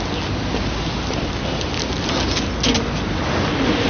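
Outdoor street ambience: a steady low rumble of distant traffic, with a couple of brief clicks about two and three seconds in.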